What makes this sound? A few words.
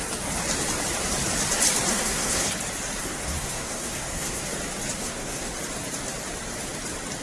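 rain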